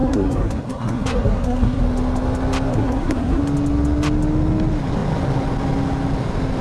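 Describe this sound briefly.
Suzuki GSX-R600 sport bike's inline-four engine running at steady road speed. Its note climbs slowly and drops quickly a few times as the revs change, under a low rush of wind noise.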